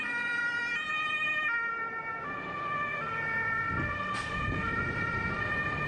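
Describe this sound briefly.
German two-tone emergency sirens (Martinshorn) on fire service vehicles, alternating high and low tones, at times two sirens sounding over each other out of step.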